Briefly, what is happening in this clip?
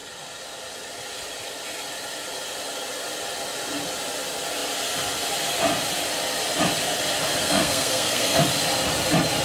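SE&CR C class 0-6-0 steam locomotive No. 592 starting away: a hiss of steam that builds up.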